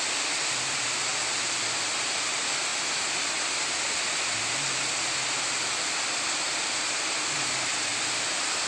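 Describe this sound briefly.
Heavy rain pouring steadily onto a pond and the surrounding trees: a dense, even hiss of downpour.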